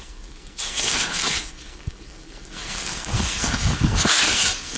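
Footsteps crunching through fresh snow: a couple of steps about a second in, then a longer run of steps in the second half.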